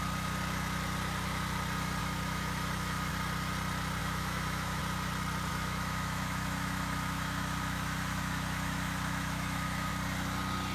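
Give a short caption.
Generac XP8000E portable generator engine running steadily at constant speed, freshly serviced with new oil, filters and spark plug and being run for a few minutes after start-up.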